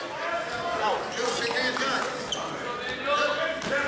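Several voices of spectators and coaches calling out and talking at once, echoing in a gymnasium, with a few thumps during a wrestling bout.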